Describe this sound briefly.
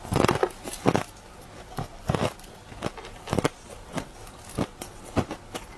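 A person biting and chewing chunks of refrozen shaved ice close to the microphone.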